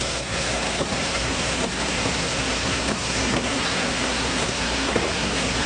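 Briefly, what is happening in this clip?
Concrete mixer truck's engine running steadily.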